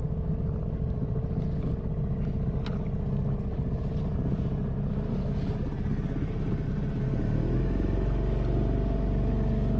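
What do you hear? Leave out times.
Small boat's outboard motor running steadily under way.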